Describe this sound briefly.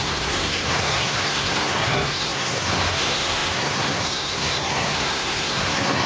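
Motorboat under way at speed: a steady rush of spray and churning water along the hull, with the engine's even drone underneath.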